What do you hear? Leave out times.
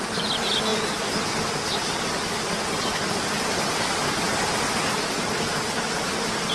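Nature ambience: a steady rush of water with a faint steady insect hum, and short high bird chirps in two brief bouts.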